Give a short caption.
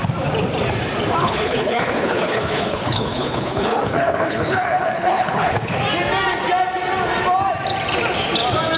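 Sneakers squeaking and feet pounding on a hardwood gym floor during fast indoor play, with players' shouts echoing around the large hall.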